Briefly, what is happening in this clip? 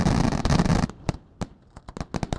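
Fireworks display: a dense, continuous barrage of shells bursting and crackling.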